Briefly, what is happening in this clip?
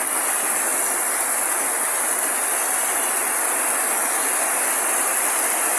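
Heavy rain falling steadily on foliage: a dense, unbroken hiss that keeps the same level throughout.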